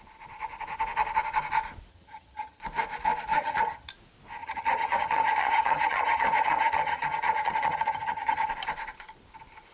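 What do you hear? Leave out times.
Knew Concepts fretsaw's fine blade sawing through pine with rapid back-and-forth strokes, cutting out the waste between dovetail tails.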